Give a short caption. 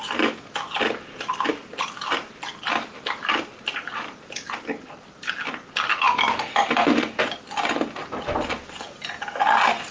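Ice cubes being chewed and crunched close to the microphone, mixed with clinks of ice against a glass as a straw stirs it, in quick irregular runs.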